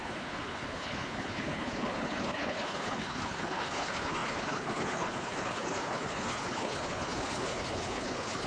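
Jet engines of an Airbus A330 passing low over the runway and climbing away in a go-around, a steady loud roar.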